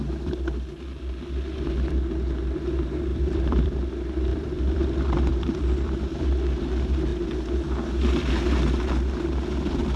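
Steady rumble of wind buffeting a bike-mounted camera's microphone, mixed with mountain bike tyres rolling over packed snow. A short hiss rises over it a little after seven and a half seconds in.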